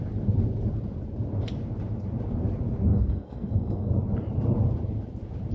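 Thunder rumbling low and long in a rainstorm. It comes in suddenly, rolls on for several seconds, eases briefly about three and a half seconds in, then swells again.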